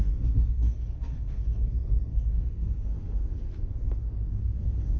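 Steady low rumble of a moving train heard from its carriage window, with a few faint clicks scattered through it.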